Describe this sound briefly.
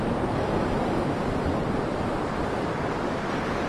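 Surf on a sandy Baltic Sea shore.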